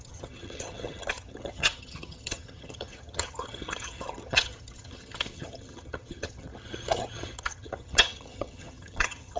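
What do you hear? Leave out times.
Close-miked eating: a person chewing and biting into a meal of chicken and naan, with many irregular mouth and food clicks.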